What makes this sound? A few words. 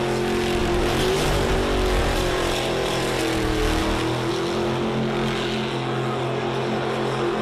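truck engine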